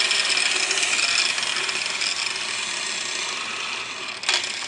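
Corded electric cutoff tool (angle grinder with a cutoff wheel) cutting the sheet steel of a 1935 Ford truck firewall: a steady, hissing grind with a thin whine. There is a brief sharp crack about four and a half seconds in.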